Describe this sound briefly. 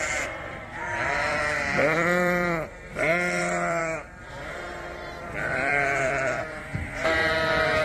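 A flock of sheep bleating, many calls of different pitches overlapping one after another with hardly a pause.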